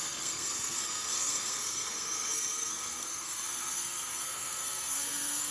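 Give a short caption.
Boeing CH-47D Chinook's turboshaft engines spooling up.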